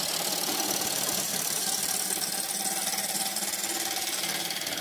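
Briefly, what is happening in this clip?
Turning gouge cutting a spinning, partly rotten wood blank on a wood lathe: a loud scraping, rushing cutting noise that comes in passes.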